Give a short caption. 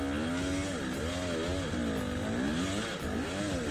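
Engines running, their pitch rising and falling over and over as they rev up and down, with a steady low hum beneath.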